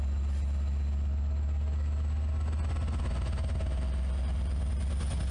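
Amtrak EMD F59PHI diesel locomotive running, a loud steady low engine rumble with a faint high whine over it.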